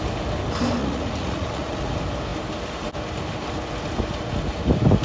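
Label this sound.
softball bat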